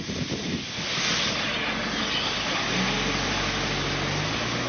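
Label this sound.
steam locomotive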